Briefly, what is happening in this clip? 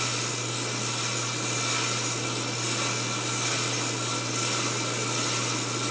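1984 Casablanca Panama ceiling fan running steadily at speed: a constant low motor hum under an even rush of air from the spinning blades.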